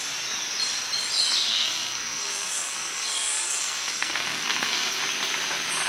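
Tropical rainforest ambience: a steady high insect drone, with a few faint short calls about a second in.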